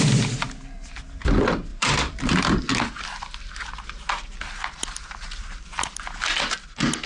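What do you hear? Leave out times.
Hard plastic toy guns knocking and clattering together as they are handled in a cardboard box.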